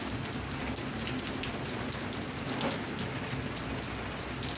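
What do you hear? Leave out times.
Steady rain falling, with many close drip ticks and a few louder single drop knocks scattered through.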